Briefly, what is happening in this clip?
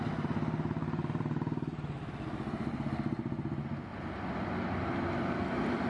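Diesel engine of a red MSRTC ordinary bus, growing steadily louder as it comes up and passes by, with tyre and road noise.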